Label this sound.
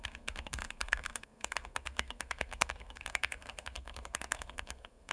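mechanical keyboard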